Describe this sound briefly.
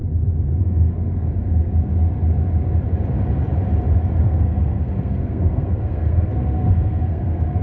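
Steady low rumble of a car's engine and tyres while driving along a road, with an even hum and no sharp changes.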